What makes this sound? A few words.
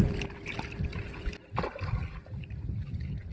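wind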